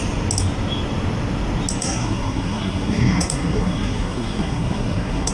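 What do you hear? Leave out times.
Computer mouse button clicks, each a quick press-and-release pair, about six of them spread unevenly, as dialogs in a management program are opened and closed.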